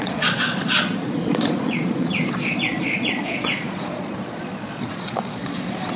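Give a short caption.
A Staffordshire bull terrier chewing and tearing a foil party hat.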